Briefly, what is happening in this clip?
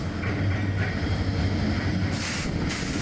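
An intercity express's EMD GT38ACL diesel-electric locomotive passes close.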